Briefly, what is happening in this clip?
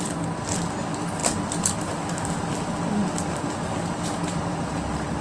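Makeup items clicking and knocking together as a hand rummages through a clear plastic zippered pouch, with plastic rustling and scattered light clinks over a steady low hum.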